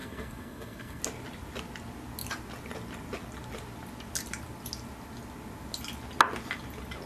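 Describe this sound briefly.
Biting and chewing of a crispy fried chicken wing coated in crushed Flamin' Hot Cheetos: irregular crunches and mouth clicks.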